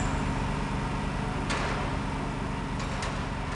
Rue Irene Joliot Curie, Colombelles, France - Grand Halle Travaux
Workers in the "Grande Halle", Machines noises, Colombelles, France, Zoom H6